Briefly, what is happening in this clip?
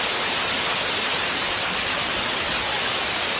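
Waterfall and creek water rushing steadily: an even, unbroken noise with no change in level.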